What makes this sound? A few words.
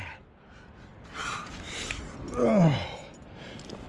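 breathing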